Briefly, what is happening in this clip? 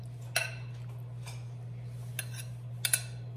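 Metal spoon clinking and scraping against a glass bowl and a metal tart pan while cooked diced apple filling is scooped and spread into a tart shell: a string of short, sharp clinks.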